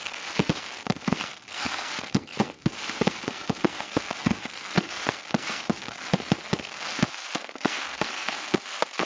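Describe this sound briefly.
Dominator Pro Line 'Crackle Explosion' 120-shot compound fireworks cake firing: a rapid, unbroken string of launch thumps and bursts, over dense crackling from its crackle stars.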